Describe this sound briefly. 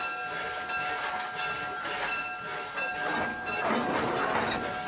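Caboose rolling on street track as it is shoved by a steam tank locomotive.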